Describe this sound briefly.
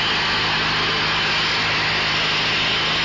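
Garden tractor engine running steadily under load while driving a rear-mounted tiller through the soil.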